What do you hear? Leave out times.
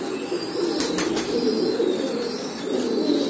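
A flock of domestic pigeons cooing continuously, many low overlapping coos, with a few sharp clicks here and there.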